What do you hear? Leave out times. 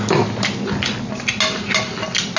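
Wooden chopsticks stirring noodles in a stainless steel bowl, with scattered light clicks and scrapes of the chopsticks against the metal.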